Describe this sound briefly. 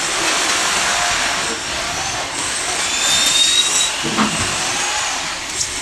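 Steady rushing background noise, with a worker's plastic paint bucket being handled over it.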